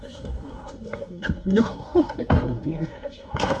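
Voices talking, broken by a few sharp knocks and thumps; the loudest comes about two and a half seconds in.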